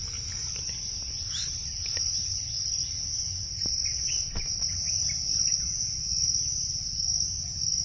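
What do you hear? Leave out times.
Steady, high-pitched insect chorus that pulses slightly.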